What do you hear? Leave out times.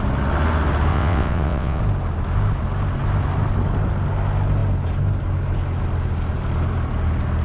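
A motorhome's engine running at low speed as the van rolls over a sandy, stony dirt track, with the tyres adding a steady rustle.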